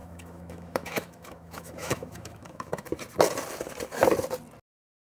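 Cardboard box being opened and handled: scraping, rustling and tapping of the flaps, loudest a little past the middle. The sound cuts off abruptly about a second before the end.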